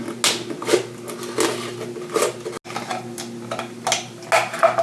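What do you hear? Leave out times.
Thin plastic soda bottle being cut with scissors: irregular crackling clicks and snips.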